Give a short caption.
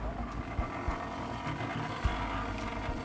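Engine of road-works machinery idling steadily, with a few sharp low thumps scattered through it.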